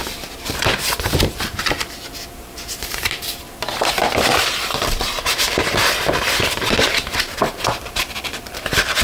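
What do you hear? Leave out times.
Hermès paper envelopes and stiff card handled close to the microphone.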